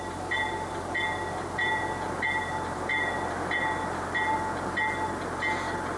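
A railroad bell ringing steadily, about three strokes every two seconds, over the low rumble of a slow-moving diesel-hauled passenger train.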